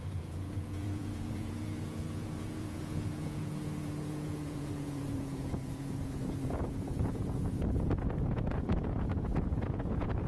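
Motorboat engine running steadily at towing speed, with water rush from the wake. Wind buffets the microphone and gets louder over the last few seconds.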